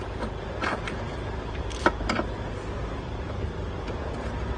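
A few sharp clicks and knocks as a battery hold-down bracket is handled and set against the base of a car battery in a trunk, the loudest a little after one and a half seconds in, over a steady low rumble.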